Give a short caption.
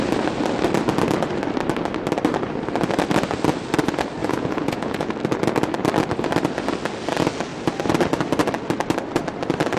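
Aerial fireworks going off in rapid succession: a dense, unbroken crackle of many sharp bangs.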